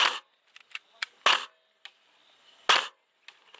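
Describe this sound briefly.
ASG Scorpion EVO 3 A1 electric airsoft gun firing 0.28 g BBs.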